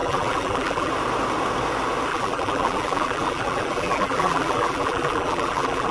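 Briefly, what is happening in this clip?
Car cabin road and engine noise picked up by a dashcam, a steady loud rush while driving.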